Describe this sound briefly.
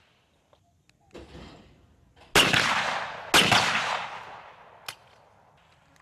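Shotgun shots on a skeet range.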